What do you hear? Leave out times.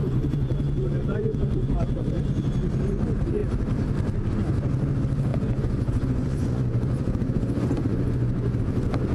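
Steady engine and road drone inside a moving car's cabin, a low hum holding evenly throughout, heard muffled, with indistinct voices under it.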